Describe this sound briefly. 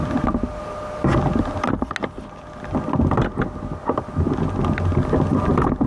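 Camera handling noise: irregular knocks, clicks and rubbing as the camera and tripod are moved and turned, over a faint steady high hum.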